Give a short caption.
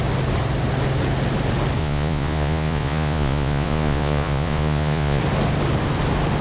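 Suzuki M109R's V-twin engine running at a steady highway cruise, its pitch holding even, with wind rushing over the microphone.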